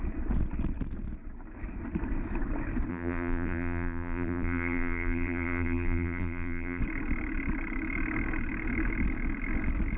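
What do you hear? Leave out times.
Mountain bike ridden over a dirt forest trail: a steady rush of wind and tyre noise with a deep rumble, broken by frequent rattles and knocks as the bike jolts over bumps.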